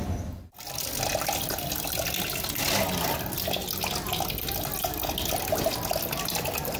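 Green engine coolant draining from a Yamaha R15 motorcycle's liquid-cooled engine in a thin stream, splattering into a metal pan, from about half a second in. The coolant is being drained so the engine can be taken apart.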